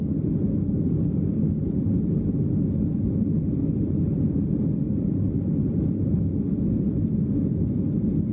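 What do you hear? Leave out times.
Jet airliner engines at takeoff power, heard inside the cabin from a window seat over the wing during the takeoff run and climb-out. It is a steady, deep rush with no change in pitch.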